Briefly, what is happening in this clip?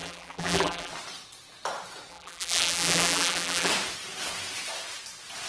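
Clear plastic wrapping crinkling and rustling as it is pulled off a painted metal machine stand.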